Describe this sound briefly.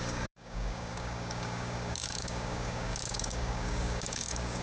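A steady low hum fills the first two-thirds.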